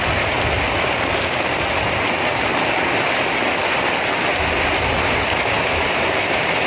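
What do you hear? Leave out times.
Steady rain falling on leafy trees and bare ground.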